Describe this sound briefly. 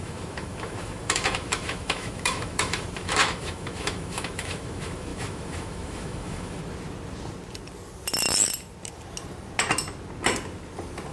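Socket ratchet wrench clicking as bolts on a motorcycle's rear axle area are tightened.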